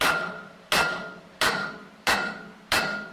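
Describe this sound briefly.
A mallet knocks a chain sprocket onto a roller shaft of a Claas Rolant 46 round baler.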